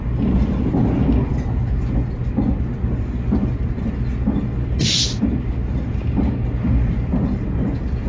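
Nankai 50000 series Rapi:t electric train running, heard from inside the passenger car: a steady rumble with wheel thumps over rail joints roughly once a second, and a short sharp hiss about four and a half seconds in.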